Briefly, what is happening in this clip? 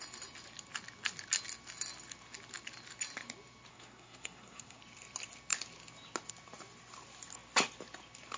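A puppy crunching dry kibble from a stainless steel bowl, with sharp crunches and clicks. It eats in several short spells with pauses between.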